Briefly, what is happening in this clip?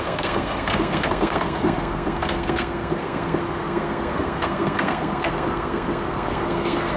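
HP Color LaserJet Pro M479 multifunction printer starting a copy job.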